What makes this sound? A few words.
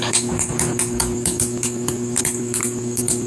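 plastic bricks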